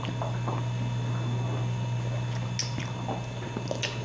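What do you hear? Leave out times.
A toddler chewing and sucking in spaghetti from his fingers: a few short, wet mouth smacks and slurps.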